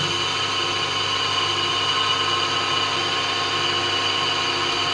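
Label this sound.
lathe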